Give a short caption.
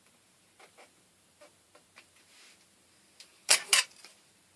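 Handling sounds of taping a shoe at a desk.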